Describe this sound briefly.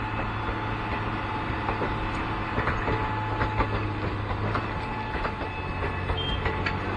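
Passenger coaches of an Indian Railways express train rolling past at low speed as it leaves the station: a steady rumble with frequent clicks and clatter from the wheels on the rails.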